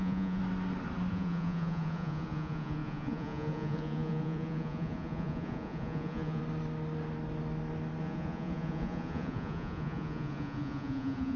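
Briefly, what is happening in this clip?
Engine of a Kawasaki ZX-6R sport bike, heard from the rider's seat while riding. It holds steady revs for long stretches.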